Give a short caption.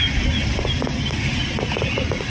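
Outdoor ambience.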